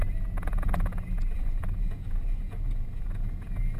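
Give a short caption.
An off-road vehicle heard from inside the cabin as it drives over a rough dirt track: a low engine and drivetrain rumble, with frequent irregular knocks and rattles from the bumps.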